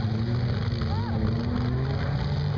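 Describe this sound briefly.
Engines of several compact demolition-derby cars running and revving at once, a continuous din whose pitch rises and falls as the cars accelerate and push against each other.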